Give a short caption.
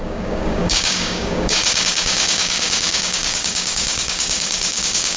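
Tattoo-removal laser handpiece firing on the skin.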